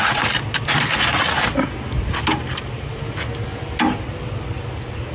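Rustling handling noise, then a few sharp metallic clicks, the loudest about three and a half seconds in, from the sliding metal draft-door plate at the base of a Primo ceramic kamado grill being handled.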